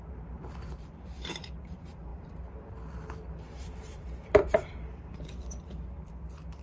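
Paper coffee cup set down on a wooden table: two quick knocks about four seconds in, with a few faint handling clicks over a low, steady room hum.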